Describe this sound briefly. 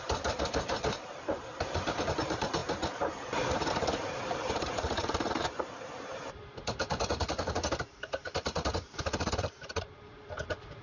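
Hand-tool work at a bench vise: a saw cutting a hardwood block.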